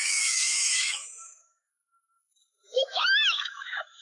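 A sudden hissing rush of noise that fades away over about a second and a half. After a short silence, a girl's high, wavering scream comes in near the end.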